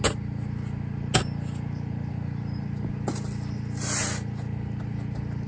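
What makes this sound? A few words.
shovel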